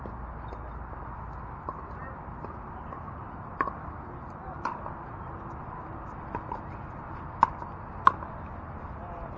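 A pickleball rally: paddles striking the hollow plastic ball with sharp pocks, about seven hits at uneven spacing, the two loudest near the end. A steady hiss of background noise runs underneath.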